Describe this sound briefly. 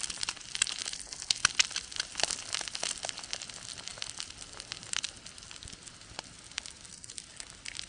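Food sizzling in a hot pan, with scattered pops and spitting.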